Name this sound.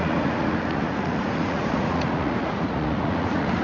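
motorcycle engine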